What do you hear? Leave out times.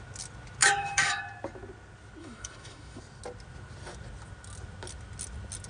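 Ratchet clicking in runs of quick, even ticks as the 13 mm thermostat housing bolts on a Jeep 4.0 inline-six are backed out.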